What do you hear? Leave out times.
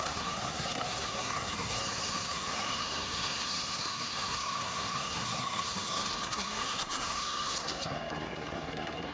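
Large circular saw blade on a homemade bench sawmill ripping a squared wooden timber lengthwise, over a steady whine from the spinning blade.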